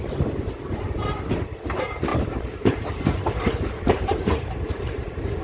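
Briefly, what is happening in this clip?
Express passenger train running, heard from the coach: a loud, steady rush of wheels on rails and wind.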